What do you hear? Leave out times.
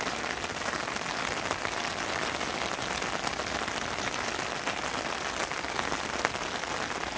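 Steady rain falling.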